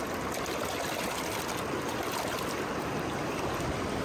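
Plastic toy fish swished by hand through shallow river water, splashing for a couple of seconds, over the steady rush of the flowing river.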